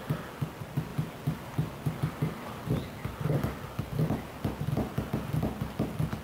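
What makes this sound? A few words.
tapping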